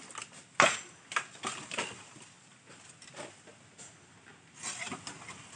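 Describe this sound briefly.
A dry bamboo pole being pulled down through a stand of bamboo: irregular cracks, knocks and crunches of dry culm and leaves.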